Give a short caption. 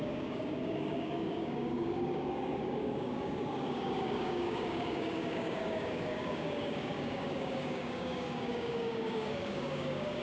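Madrid Metro electric trains' traction motors whining over rail running noise.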